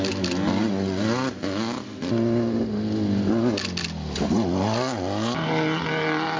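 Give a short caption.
Off-road desert race cars' engines revving hard and passing by, pitch climbing and falling through gear changes and as each car goes past. The sound breaks off abruptly several times and picks up on another car.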